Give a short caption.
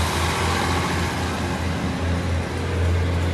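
Diesel passenger train moving past close by: a steady low engine drone.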